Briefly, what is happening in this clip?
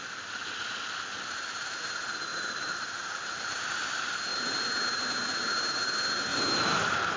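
A sport motorcycle ridden at speed, with wind rushing over the microphone and engine noise underneath.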